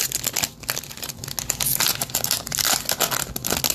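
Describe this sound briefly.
A basketball trading-card pack wrapper being torn open and crinkled by hand, in two louder rustling bursts among smaller crackles.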